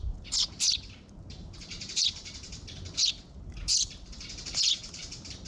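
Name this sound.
sparrow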